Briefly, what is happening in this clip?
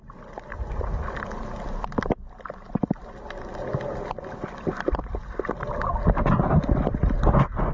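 Muffled underwater water noise from a camera held by a snorkeler, rising and falling unevenly, with many scattered sharp clicks.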